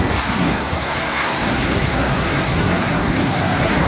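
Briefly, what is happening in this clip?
Steady city street traffic noise.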